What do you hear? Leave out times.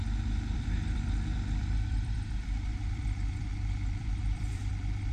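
Mercedes MBE-4000 diesel engine of a 2010 Western Star 4900SA truck idling steadily, with an even low pulsing rumble.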